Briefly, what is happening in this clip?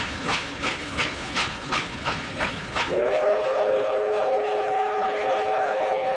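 Steam locomotive pulling away.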